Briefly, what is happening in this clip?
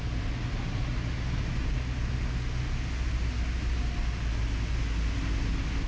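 Mazda ND Roadster's inline-four engine and road noise while driving, heard from inside the car.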